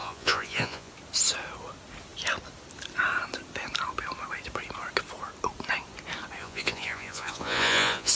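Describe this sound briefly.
A man whispering quietly throughout, keeping his voice down so as not to wake a sleeping household.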